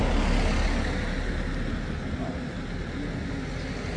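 Low, steady rumble of a motor vehicle with road noise, loudest in the first second or so and then easing a little.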